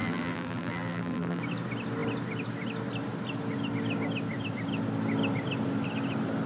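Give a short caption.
Outdoor traffic ambience.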